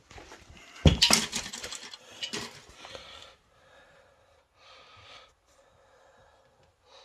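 Metal clanking and rattling on a concrete floor for about two seconds, the loudest clank at the start, followed by a few soft breaths.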